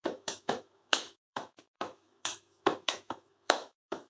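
Body percussion: a hand slapping the chest in a repeating rhythmic pattern of short, sharp strokes, about three a second, some louder than others.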